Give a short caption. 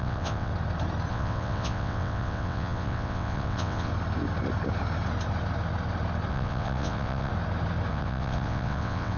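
Truck engine running steadily with an even low hum, with a few sharp clicks over it.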